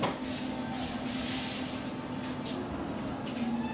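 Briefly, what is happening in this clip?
Stockholm Metro C14 train running slowly to a stop at a station platform, heard from inside the passenger car: a steady electrical hum with a couple of light knocks.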